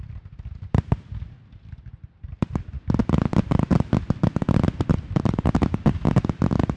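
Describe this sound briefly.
Aerial fireworks going off.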